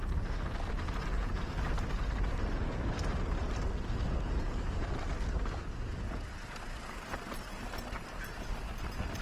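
Mountain bike descending a rocky trail, heard through an action camera's microphone: heavy wind buffeting on the mic over tyres crunching on rock and dirt and the bike's chain and frame rattling and knocking. The wind rumble eases about five and a half seconds in and builds again near the end.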